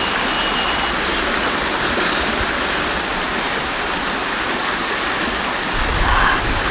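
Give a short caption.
Steady rushing outdoor background noise.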